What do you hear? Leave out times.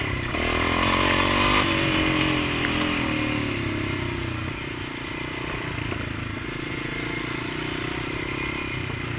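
Honda Rancher 350 ATV's single-cylinder engine running under changing throttle while riding a rough dirt trail, heard from on the machine, with its racks and body rattling and knocking over the bumps.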